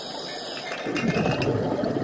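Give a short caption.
Scuba regulator breathing underwater.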